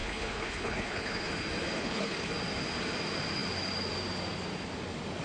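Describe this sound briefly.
Train running, heard from inside a TRA 40TPK32200 passenger coach: a steady rumble with a low hum.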